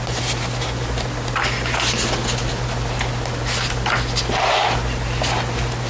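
Pages of a paperback picture book being opened and turned by hand: a few soft paper swishes and rustles, the loudest about four and a half seconds in.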